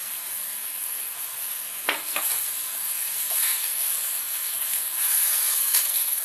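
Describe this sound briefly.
Vegetables, mushrooms and bean curd sizzling in a hot wok with a steady hiss.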